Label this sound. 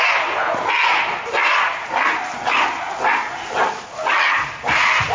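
gorilla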